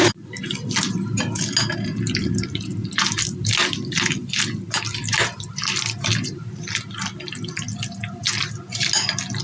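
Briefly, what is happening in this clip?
A steady mechanical hum from a nearby appliance over chopsticks stirring shredded cabbage in a glass bowl.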